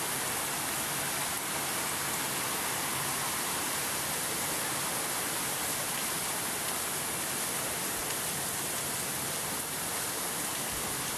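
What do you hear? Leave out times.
Steady rush of water falling and splashing off a large steel overshot waterwheel, with no beat or pause.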